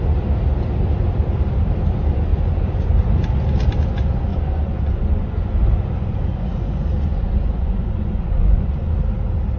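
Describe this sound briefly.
Truck cab interior while driving: steady low engine and road rumble.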